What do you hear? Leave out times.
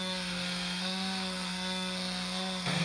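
Two-stroke chainsaw cutting through the base of a big dead pine tree, its engine pitch wavering as the chain bogs under load and picks up again.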